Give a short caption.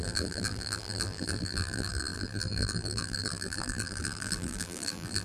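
Wind buffeting the microphone in a constant low rumble, with light metallic clinking and jingling throughout.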